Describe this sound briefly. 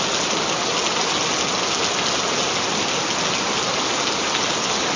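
Steady rain falling, an even hiss with faint scattered ticks of drops.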